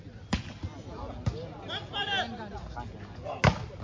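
Volleyball slapped by hand during a rally: a sharp hit about half a second in, a lighter touch a second later, and the loudest hit near the end as the ball is spiked at the net. Short shouts come between the hits.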